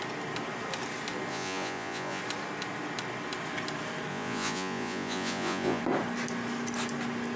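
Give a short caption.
Scattered small clicks and taps of bolts, washers and nuts being handled and fitted by hand into a UTV door bracket, over a steady background hum.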